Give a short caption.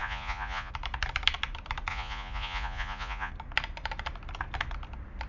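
Fast continuous typing on an Idobao ID80 mechanical keyboard fitted with Krytox 205g0-lubed Turquoise Tealio 65g linear switches and SA-profile ABS keycaps: a dense clatter of keystrokes with a few short pauses.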